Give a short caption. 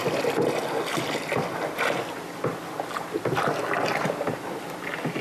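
Tap water pouring into a plastic bucket of foaming liquid while a plastic stick stirs it, sloshing and splashing at irregular moments.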